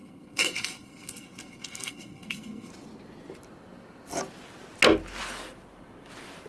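A board of split wooden sticks being handled and turned over on a wooden table. There are a few knocks and scrapes of wood on wood, the loudest a sharp knock about five seconds in.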